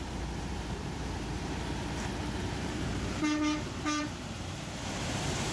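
Semi truck horn giving two short toots on one steady note, over the low running of the truck's diesel engine. Near the end the truck rolls past close by and its engine and tyre noise grows.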